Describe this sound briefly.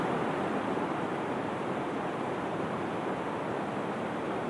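River rapids.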